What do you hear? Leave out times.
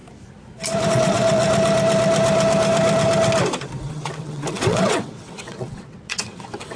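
Domestic electric sewing machine sewing a straight-stitch seam: a steady motor whine over a fast, even needle rhythm.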